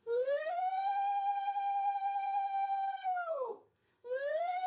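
Conch shell (shankha) blown in two long blasts: each note slides up, holds one steady pitch, and the first falls away after about three seconds.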